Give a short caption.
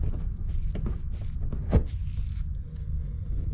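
Plastic push-pin clips in a 2015 Kia Optima's front wheel-well liner being worked loose and pried out with a screwdriver: a run of sharp clicks and plastic scrapes.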